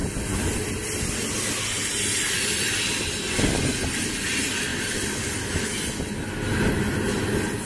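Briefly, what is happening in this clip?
Coal train cars rolling past: a steady rumble of steel wheels on the rail.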